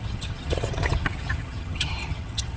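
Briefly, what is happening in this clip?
Close-up mouth sounds of a person chewing and eating, with scattered short clicks and smacks.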